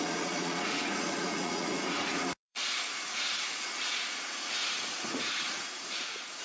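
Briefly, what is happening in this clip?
LNER B1 steam locomotive 61306 Mayflower standing in steam.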